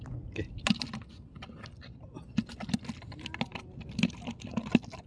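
Small freshly caught fish flapping in a bucket among other fish: an irregular, rapid run of clicks and knocks.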